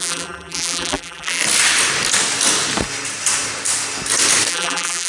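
Airsoft gunfire in an indoor arena: sharp clicks and taps of shots and BBs striking, a few at first, then quick irregular flurries from about one and a half seconds in.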